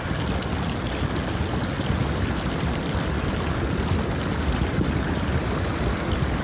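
Muddy flash-flood water of the Paria River running in shallow channels over sand and gravel, a steady rushing hiss. A low, uneven rumble underneath comes from wind buffeting the microphone.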